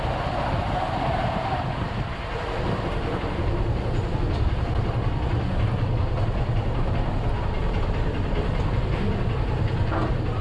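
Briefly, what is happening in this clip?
Honda Unicorn's single-cylinder motorcycle engine running at low speed with a steady low rumble as the bike is ridden slowly.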